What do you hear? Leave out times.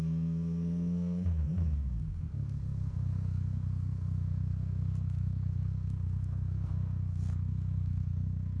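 Yamaha Tracer 900 GT's three-cylinder engine, on an Akrapovic exhaust after a Woolich dyno tune, running at low revs while riding slowly.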